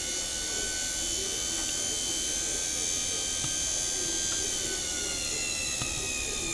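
Small electric motor powered from a bank of supercapacitors, running with a steady high-pitched whine; its pitch drifts slowly down from about four and a half seconds in.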